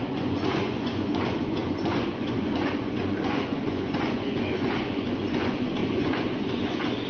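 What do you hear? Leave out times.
Electric chicken cutting machine running and cutting a whole chicken into pieces.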